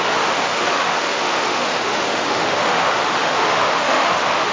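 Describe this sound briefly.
Heavy rain pouring down on a moored sailboat's canvas cockpit enclosure and deck, a steady dense hiss.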